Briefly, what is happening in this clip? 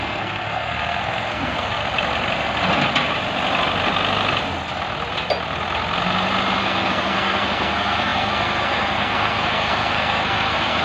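Farm tractor's diesel engine running steadily while its front-end loader scoops and lifts a load.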